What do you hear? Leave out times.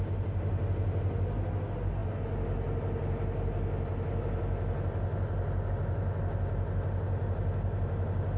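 Tugboat's diesel engine running steadily under way, a loud low drone with a constant hum, heard from on board the boat.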